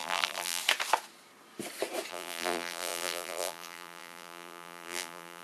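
Paper instruction booklets being handled and slid across a tile floor: a quick flurry of rustles and taps in the first second, then more rustling and scraping about two to three and a half seconds in, before it settles to quiet room tone.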